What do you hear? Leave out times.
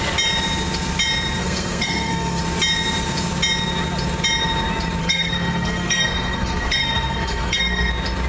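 Diesel passenger locomotive standing at the platform with its engine running as a steady low rumble.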